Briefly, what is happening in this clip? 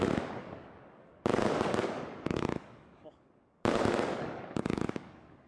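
Magnum Santa Domingo 200-shot firework battery firing: a long string of shots, each bang trailing off in a fading hiss of the bursting stars.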